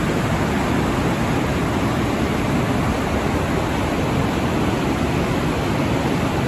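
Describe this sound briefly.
Snoqualmie River whitewater rushing steadily over rocks and around a boulder, a continuous even roar of water.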